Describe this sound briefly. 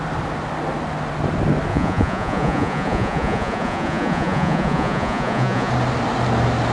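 A steady engine hum over outdoor noise, slowly getting louder.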